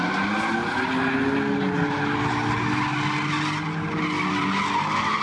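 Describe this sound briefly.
Drift cars sliding through a course, engines revving hard with the pitch rising and falling again and again as the drivers work the throttle, over continuous tyre squeal.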